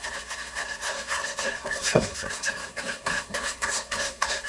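Wire whisk beating a thick butter sauce in a frying pan: quick, rhythmic scraping and clicking of the wires against the pan, several strokes a second.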